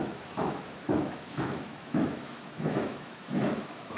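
Soft, evenly spaced knocks, about two a second, each dying away quickly.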